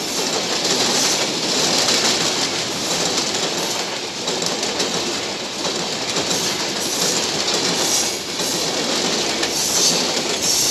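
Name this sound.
train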